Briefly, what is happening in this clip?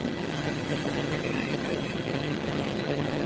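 Empty coal cars of a freight train rolling past.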